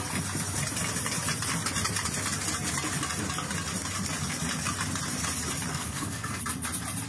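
Samba school percussion band playing a dense, steady drumming, with the low drums loudest.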